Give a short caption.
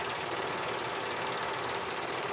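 Super 8 film projector running, a steady mechanical whir and clatter from its motor and film-advance mechanism, with a constant hum and faint ticks now and then.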